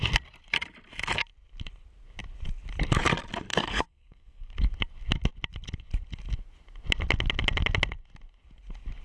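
A dog running through snow and dry brush: about four bursts of rapid crunching, crackling footfalls with twigs scraping past, heard up close from a camera strapped to the dog's back, with low rumbling from the mount.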